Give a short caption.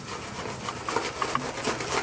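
Paladin Chief super badger shaving brush working lather over a bearded chin and neck: faint, quick scrubbing strokes of the bristles against the whiskers.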